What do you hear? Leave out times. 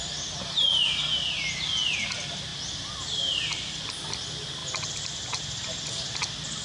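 Tropical forest ambience: a steady high-pitched insect drone.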